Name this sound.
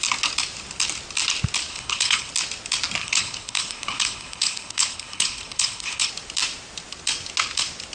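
paintball marker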